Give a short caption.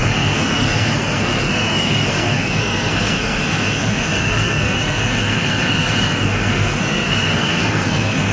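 Electric hair clippers running steadily as they are drawn over a scalp, shaving the hair off a head.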